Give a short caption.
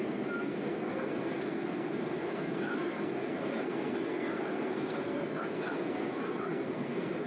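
WMATA Kawasaki 7000-series metro car running at speed, heard from inside the car: a steady, loud rumble of wheels and running gear on the rails that holds even throughout.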